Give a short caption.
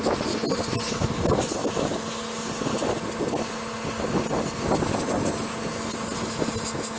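Handheld sandblaster spraying abrasive grit onto a steel wheel: a loud, continuous hiss of air and grit with uneven crackling as the nozzle works over the metal, and a steady hum underneath.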